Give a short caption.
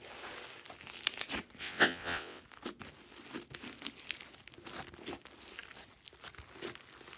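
Hands kneading, squeezing and stretching a large mass of sticky slime mixed with foam beads and sprinkles, giving wet, sticky pops and clicks at irregular intervals.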